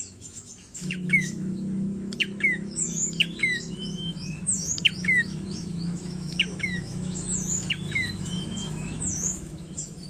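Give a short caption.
Rufous-tailed tailorbird (prenjak coki) calling over and over.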